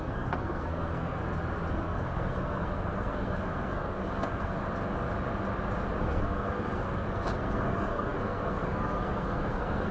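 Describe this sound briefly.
Car driving, its road and engine noise heard from inside the cabin through a windshield dashcam's microphone as a steady low rumble.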